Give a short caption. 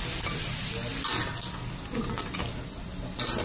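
Metal spatula stirring food in a wok, with irregular sharp clinks and scrapes of metal on metal over a faint frying sizzle.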